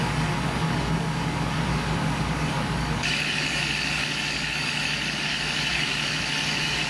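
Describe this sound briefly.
Fire engine's engine idling steadily.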